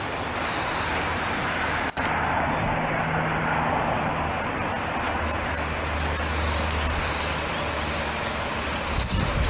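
Steady outdoor background hiss with a faint, unbroken high insect drone. The sound drops out for an instant about a third of the way in, and a few low bumps hit the microphone near the end.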